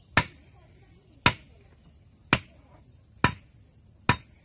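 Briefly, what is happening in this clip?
Hand hammer striking the handle and ferrule end of a curved sickle blade to seat it, in sharp separate blows. A few come quickly early on.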